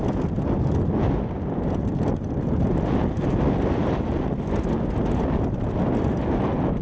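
Wind buffeting the microphone of a camera on a downhill mountain bike at speed, over the rumble of knobby tyres on a dirt trail and frequent light rattles from the bike.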